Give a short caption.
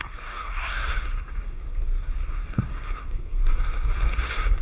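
Atomic skis hissing and scraping over snow as the skier turns down the slope, with wind rumbling on the microphone.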